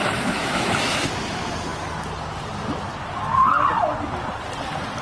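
Steady rush of water-park water, louder for the first second or so, with a voice calling out once briefly about three and a half seconds in.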